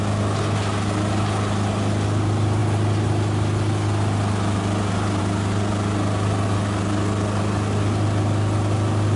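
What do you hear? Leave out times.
Multi-purpose chopper-shredder running steadily while leafy branches are fed in and shredded. A constant low hum with a wash of noise from the chopping runs through, with no strokes or breaks.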